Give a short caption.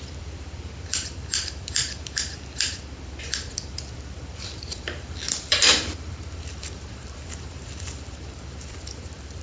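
Irregular sticky clicks and crackles of glitter slime being squeezed and pulled by hand from a netted slime ball.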